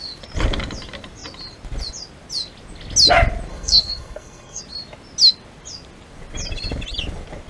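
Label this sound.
songbird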